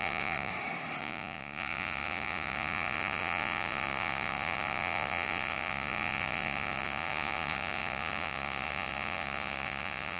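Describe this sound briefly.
A self-propelled forage harvester and a tractor pulling a trailer alongside it, both running steadily in the field. A constant high whine sits over the low engine noise.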